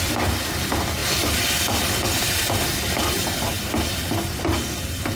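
Metal spoon stirring moong dal halwa in a non-stick pan, clicking and scraping against the pan about twice a second, over a soft sizzle of the dal cooking in ghee, milk and sugar-water.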